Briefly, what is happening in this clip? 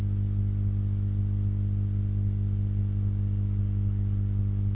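Steady low electrical hum with a stack of overtones, unchanging throughout, typical of mains hum picked up by the recording.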